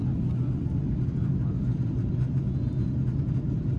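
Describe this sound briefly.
Steady cabin drone of an Airbus A330 airliner in flight, heard from a window seat: engine noise and rushing air, even and unchanging, with a strong low hum.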